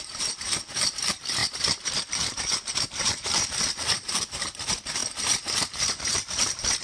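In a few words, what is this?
bottle caps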